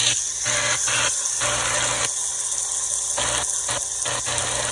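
Seasoned chicken breast sizzling in hot oil as it is laid into a frying pan to sear: a steady hiss that starts as the meat goes in, with louder surges coming and going.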